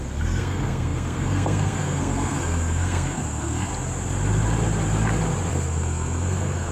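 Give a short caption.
Four-wheel-drive engine working over an off-road obstacle.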